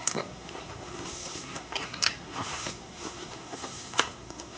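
A person chewing a mouthful of frosted corn flakes and marshmallows in milk, the flakes gone soggy. It comes through as faint, irregular small crunches and mouth clicks, the sharpest a little past four seconds in.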